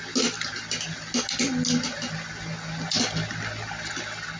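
Wet eating sounds: chewing and lip smacks with a few short sharp clicks, the loudest about three seconds in, as fish and rice are eaten by hand.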